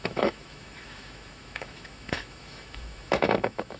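Leather being handled and worked by hand during hand stitching: a few short scraping rustles, the loudest a quick cluster of several near the end.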